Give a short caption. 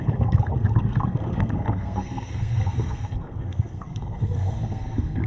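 Underwater ambience.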